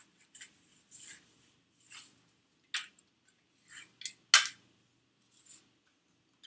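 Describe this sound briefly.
Scattered light clicks and taps of fondant work on a cake: a plastic fondant smoother moving against the cake and its stand.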